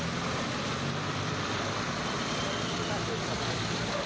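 Vehicle engines running with a steady low hum, under a continuous hiss and people's voices in the background.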